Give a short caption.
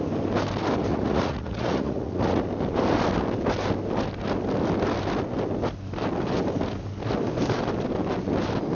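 Vintage Albatross runabout speedboat running flat out, its Coventry Climax engine with twin Weber carburettors humming steadily under heavy wind buffeting on the microphone and the hull slamming through chop.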